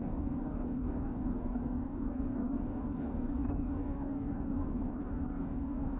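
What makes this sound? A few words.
car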